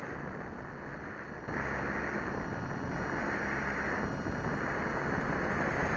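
Airflow and motor-and-propeller noise of an Old Fogey RC plane in flight, picked up by its onboard Syma X5C camera's microphone. A steady rushing noise that gets louder about one and a half seconds in.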